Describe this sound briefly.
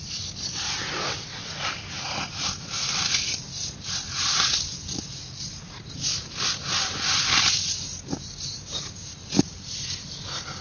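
Blocks of dyed baking soda being crushed and crumbled between the fingers into loose powder: soft, irregular crunching and crackling.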